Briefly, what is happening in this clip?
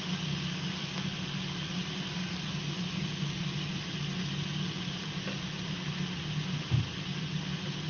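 Shredded chicken and sliced onions sizzling in oil in a nonstick pan while a wooden spatula stirs them.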